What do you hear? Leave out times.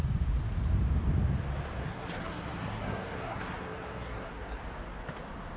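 Road traffic passing.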